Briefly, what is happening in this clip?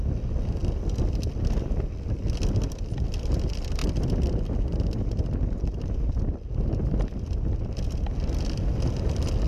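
Yeti SB6 mountain bike riding fast down a dry dirt trail: wind buffeting the camera microphone over the rumble of knobby tyres on dirt, with frequent small knocks and rattles from the bike.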